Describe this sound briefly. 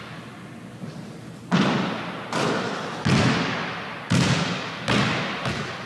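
Basketball bouncing repeatedly on a hardwood gym floor, each bounce echoing around the large empty gym. The bounces come in several runs with short quiet gaps between them.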